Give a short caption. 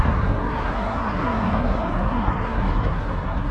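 Road traffic.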